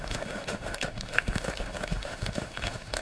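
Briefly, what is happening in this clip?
A silicone-coated balloon whisk beating egg into creamed butter and sugar in a glass bowl.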